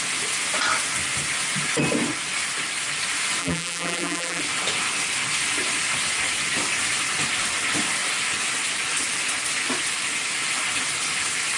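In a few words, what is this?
frying pan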